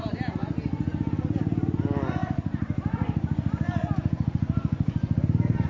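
Motorcycle engine idling close by with a rapid, even putter of about ten beats a second, growing a little louder near the end.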